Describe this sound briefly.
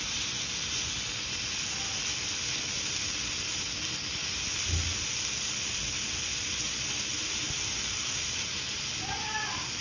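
Steady, faint hiss from a CRT television playing the silent FBI warning section of a VHS tape, with no soundtrack.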